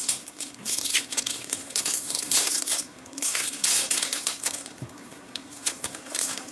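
Blue tape being peeled off the clear plastic cover of a Tiko 3D printer: a run of short ripping and crinkling bursts, one after another, as the tape comes away from the plastic.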